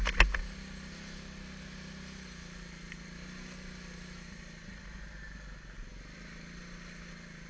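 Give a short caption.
TGB Blade 550SE quad's single-cylinder engine running steadily as it is ridden along.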